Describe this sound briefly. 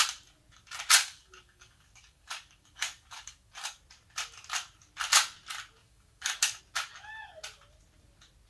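3x3 plastic Rubik's Cube being turned by hand: irregular clicking and clacking as the layers snap through quick turns, often several in a rapid cluster.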